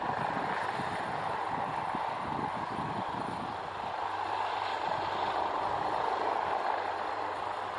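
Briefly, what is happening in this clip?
Airliner engines running loud and steady as an aircraft passes close by.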